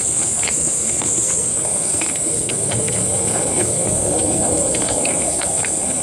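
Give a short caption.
Steady, loud, high-pitched drone of summer insects, with scattered light clicks of spoons and chopsticks against stainless steel bowls.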